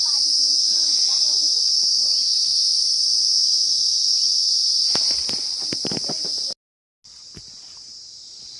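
Steady high-pitched insect chorus, with a faint murmur of voices at first and a spell of rustling and sharp handling knocks among the plants around four and a half to five and a half seconds in. The sound cuts out for a moment about six and a half seconds in and returns quieter.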